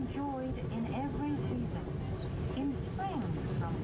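A recorded English-language guidance announcement playing over the cabin loudspeaker of the Komagatake Ropeway aerial tramway. Under it runs the steady low rumble of the cabin travelling down the line.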